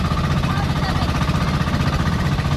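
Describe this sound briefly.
Motorized outrigger boat's (bangka's) engine running steadily under way, a loud, rapid, even pulsing.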